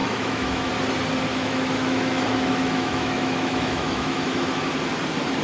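Several robot vacuums running together on a tile floor, a steady whir of motors and brushes. A low hum in the mix stops about halfway through.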